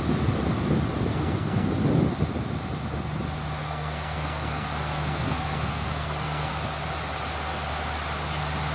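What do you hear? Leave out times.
Diesel locomotive's engine running with a steady low drone as it rolls slowly past.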